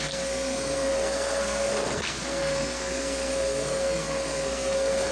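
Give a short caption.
VacMaster vacuum cleaner running with a steady motor whine, crunching something crunchy hidden under a rug.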